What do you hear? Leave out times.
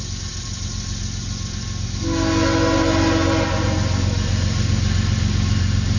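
CSX ES44AH diesel locomotive approaching, its engine running with a steady low hum that grows louder.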